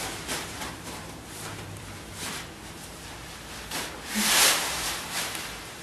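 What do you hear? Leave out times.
Fabric of a workout sandbag rustling and swishing as it is grabbed off the floor and heaved up onto the shoulders.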